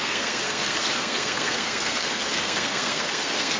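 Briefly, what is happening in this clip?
Steady rain: an even hiss of falling rain with faint, scattered drop ticks.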